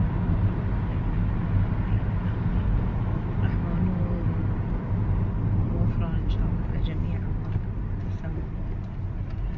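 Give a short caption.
Steady low road and engine rumble inside a moving car's cabin.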